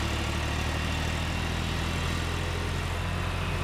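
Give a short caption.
John Deere tractor's diesel engine running steadily while the tractor is under way, heard close up from the driver's seat.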